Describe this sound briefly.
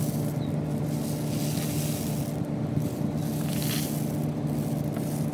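Homemade cardboard-tube rainstick being tipped, its filling trickling down inside with a rain-like hiss that swells and fades in several waves as it is turned. A steady low hum runs underneath.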